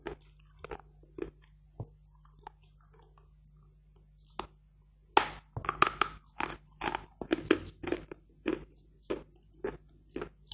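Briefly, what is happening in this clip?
Hard Badger chunk chalk being bitten and chewed close to the microphone: a run of sharp, dry crunches.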